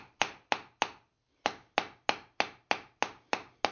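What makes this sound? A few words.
hammer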